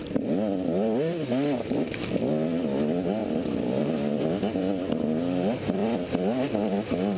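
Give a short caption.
Dirt bike engine running hard under load, its pitch rising and falling constantly with the throttle and gear changes.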